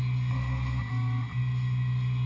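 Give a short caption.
Tormach 1100M CNC milling machine cutting: a steady low motor hum from the spindle and axis drives.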